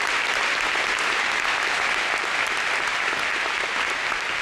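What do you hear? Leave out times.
Audience applauding after a speech: many hands clapping at once, loud and steady throughout.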